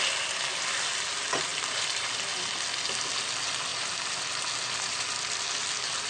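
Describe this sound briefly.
Boneless chicken leg pan-frying in a little oil, sizzling steadily.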